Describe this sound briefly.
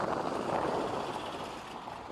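Road traffic.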